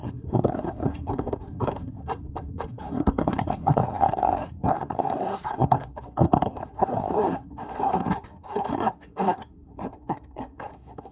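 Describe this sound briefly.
Fingers rubbing and squeezing filled rubber balloons: quick repeated rubbing strokes against the latex.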